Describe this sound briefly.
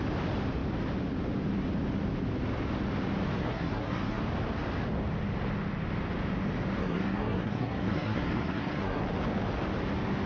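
Snowmobile engine running while riding the trail.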